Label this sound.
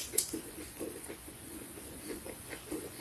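chewing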